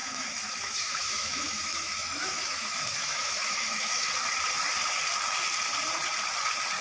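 Chili sauce sizzling in a hot wok: a steady hiss, with one thump near the end.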